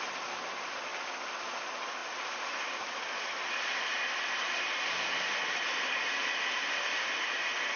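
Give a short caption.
1989 Amada HA250W hydraulic horizontal band saw running in its automatic cutting cycle, with a steady mechanical noise.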